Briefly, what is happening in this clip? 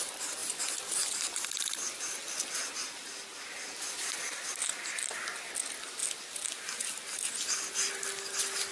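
Knife cutting and scraping wood while carving a wooden spoon from a branch: quiet, irregular short shaving cuts and scrapes.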